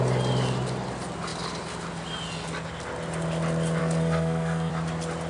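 Dogs barking in outdoor kennel runs, over a steady low hum.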